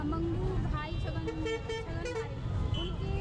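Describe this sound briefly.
People talking over steady road-traffic rumble, with vehicle horns honking now and then.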